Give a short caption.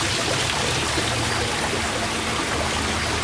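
Small rock waterfall splashing and running steadily into a pool.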